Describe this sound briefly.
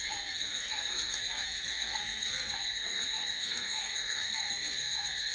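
Crickets trilling in a steady chorus, several high-pitched continuous trills layered together.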